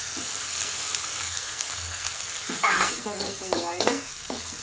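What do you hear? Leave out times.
Kimchi and green beans sizzling steadily in a hot wok as they are stir-fried with a metal slotted spatula, with the spatula scraping and tapping against the pan now and then.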